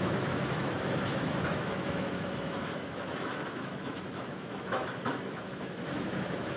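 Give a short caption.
Heavy machinery at a mobile iron-ore crushing and washing plant running steadily, a dense clattering rumble of engines, conveyors and screening rock.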